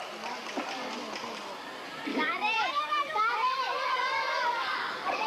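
Many young girls' voices calling out and chattering over each other, growing louder and higher-pitched from about two seconds in.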